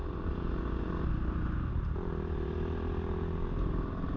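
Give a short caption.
Dirt bike engine running as it rides a rough forest trail, with clatter and a few sharp knocks from the bike bouncing over stones and ruts.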